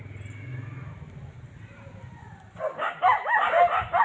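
Puppies squealing and yelping in a rapid run of loud, high cries that starts about three seconds in, over a faint low hum.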